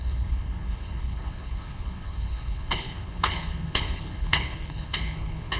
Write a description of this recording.
some building/construction works and distant sound of fountains